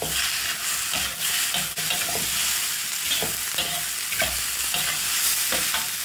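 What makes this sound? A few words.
wok stir-fry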